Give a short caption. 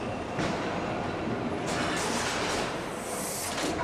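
Boulton & Watt rotative beam engine replica running: a steady clatter from its valve gear and linkages.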